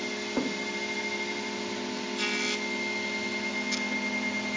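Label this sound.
bandsaw and planer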